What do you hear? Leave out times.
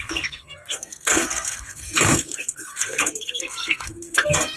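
Small cage birds in a mixed aviary chirping and calling in short, scattered notes, with a few sharp knocks or flutters among them.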